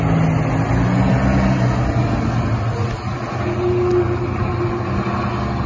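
Steady low hum of an idling engine, even throughout.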